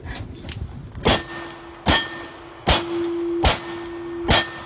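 Single-action revolver fired five times, about one shot every 0.8 seconds, each shot followed by the ringing of a steel target being hit.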